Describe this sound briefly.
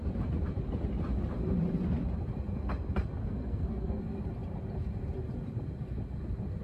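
Narrow-gauge steam train running, with the wheels clattering over the rails.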